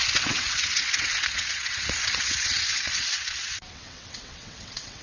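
Vegetables and tomato sauce sizzling in a frying pan. The sizzle cuts off suddenly about three and a half seconds in, and a quieter hiss with a few faint crackles follows.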